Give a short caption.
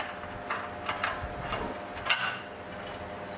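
Irregular small metal clicks and knocks as a featherboard's metal bars are slid into and seated in the slot of a table saw rip fence, over a steady faint hum.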